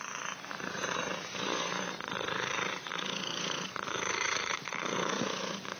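Siamese cat purring steadily, with a couple of light clicks about four and a half seconds in.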